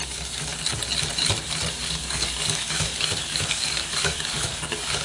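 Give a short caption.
Wire whisk beating egg yolk and sugar in a glass bowl: a fast, steady scraping and clicking of the wires against the glass.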